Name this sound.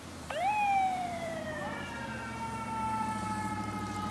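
fire truck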